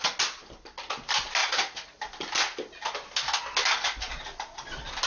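A string of irregular sharp clicks and knocks, several a second.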